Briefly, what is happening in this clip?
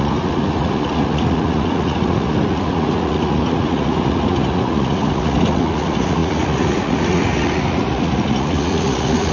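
Steady rumbling roar of ocean surf breaking along the beach, mixed with wind buffeting the microphone.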